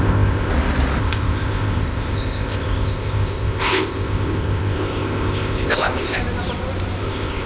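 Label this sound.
engine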